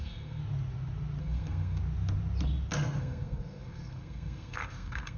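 A lead airgun pellet is pushed through a hand pellet sizer with a metal punch. A low rumble of pressing and handling gives way to one sharp click about two and a half seconds in, and a couple of lighter clicks come near the end.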